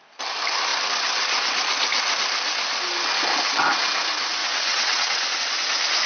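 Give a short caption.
Electric hand mixer whipping fresh cream and sugar in a glass bowl.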